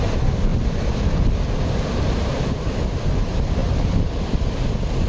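Fast mountain stream rushing over rocks, a steady roar of water with wind buffeting the microphone.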